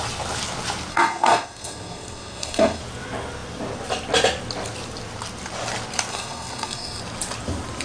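Batter of besan and flour being mixed by hand in an enamel bowl, with a few sharp knocks against the bowl. The two loudest come close together about a second in, and another follows near three seconds.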